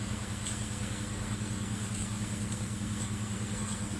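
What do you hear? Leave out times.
Steady low mechanical hum, with faint crackling and ticking from eggs frying in a pan.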